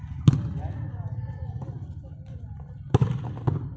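Sharp smacks of a volleyball being struck by players' hands: one about half a second in, then two more about half a second apart near the end, over the voices of players.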